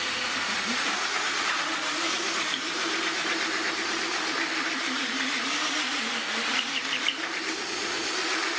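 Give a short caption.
Electric scooter doing a burnout on concrete: the motor drives the rear wheel while the brake is held, a motor whine that rises and falls in pitch over the hiss of the tyre scrubbing the floor.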